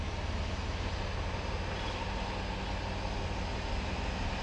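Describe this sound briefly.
A train approaching on the line.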